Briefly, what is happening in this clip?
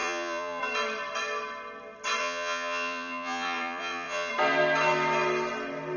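Church bells swung full circle (Valencian volteo), several bells clanging together.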